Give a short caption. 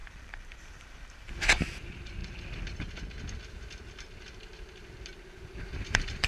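Wind buffeting a deck-mounted camera's microphone and seas washing past a heeling sailing yacht's hull in rough weather.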